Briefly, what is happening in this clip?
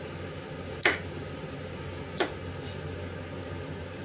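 A steady low kitchen hum with a run of sharp knocks.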